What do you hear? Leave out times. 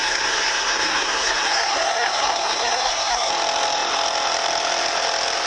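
Corded electric jigsaw switched on suddenly and cutting through a wooden board, its reciprocating blade running steadily.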